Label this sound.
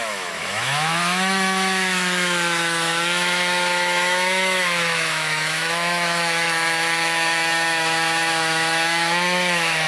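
chainsaw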